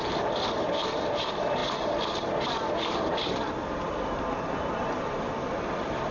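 Street food stall cooking noise: a steady hiss with short, sharp high-pitched strokes about two or three times a second. The strokes stop a little over halfway, and the hiss carries on.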